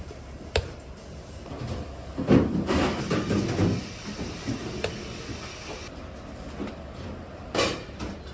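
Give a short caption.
Steel ladle scooping and scraping cooked rice in a large stainless steel pot, with a few sharp metal clinks, over a steady kitchen roar.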